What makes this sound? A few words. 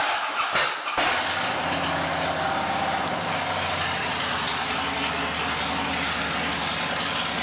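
motorcycle engine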